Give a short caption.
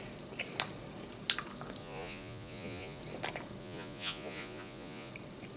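A person eating barbecue ribs close to the microphone: chewing and biting, with frequent short, irregular clicks and crunches.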